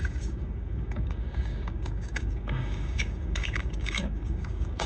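Small clear plastic case of colour filters being closed and handled: light plastic clicks and rustles, with one sharp click near the end.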